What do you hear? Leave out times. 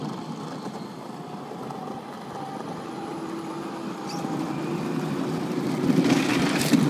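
Electric motors of children's battery-powered ride-on vehicles whining steadily as they drive, the pitch dipping and rising a little.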